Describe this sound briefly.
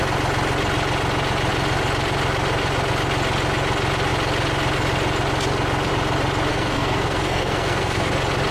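John Deere tractor's diesel engine running steadily.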